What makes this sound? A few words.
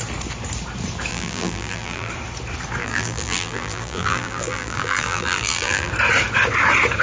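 dog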